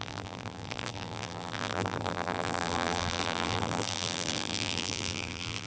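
Wind rushing over the microphone of a small keychain camera hanging from a kite string, growing louder about one and a half seconds in, with crackling clicks as the camera shakes on the line.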